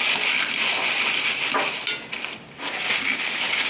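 Paper napkin rustling and crinkling as hands press and fold it over freshly fried cauliflower pakoras to blot off the oil, with a sharp click about two seconds in.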